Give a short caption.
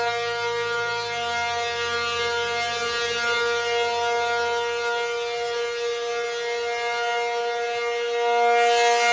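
P-50 outdoor warning siren finishing its wind-up.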